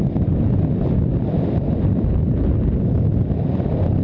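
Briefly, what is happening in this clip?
Wind buffeting the microphone of a camera carried by a skier moving fast downhill: a loud, steady, low rumble.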